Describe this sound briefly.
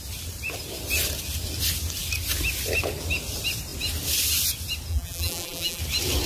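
A bird calling in a quick series of short, high chirps, over knocks and rustling from handling and a low wind rumble.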